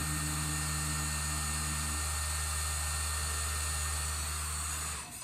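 Small servo motor with a pulley on its shaft running at its top speed setting of 45: a steady high-pitched whine over a low hum, cutting off shortly before the end.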